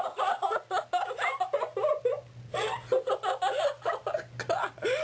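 Two girls laughing hard together, giggling in short bursts with a brief lull about halfway through.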